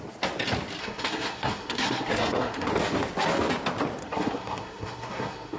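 People scrambling up a stacked pile of old wooden furniture and junk: a rapid, irregular clatter of knocks and bumps from feet and hands on the wood, loudest in the middle.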